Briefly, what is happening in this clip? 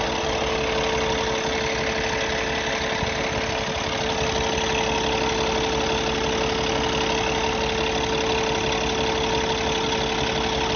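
Cummins ISX15 inline-six diesel engine idling steadily.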